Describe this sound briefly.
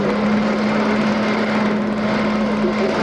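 Caterpillar 983 track loader's diesel engine running with a steady hum that shifts slightly in pitch a few times.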